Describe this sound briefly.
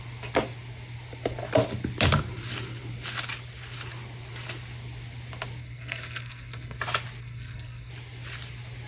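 Small objects being handled on a tabletop.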